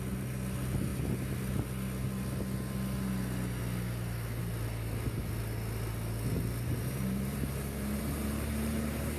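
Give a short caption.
Diesel engines of heavy earthmoving machinery running under load.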